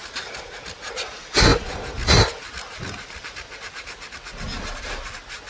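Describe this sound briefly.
A small hand tool scraping and rubbing at the surface of a relief plaque of a fish in quick, even strokes.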